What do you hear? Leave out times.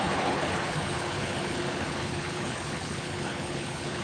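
Boeing 737 MAX 8's CFM LEAP-1B jet engines running at low thrust while taxiing.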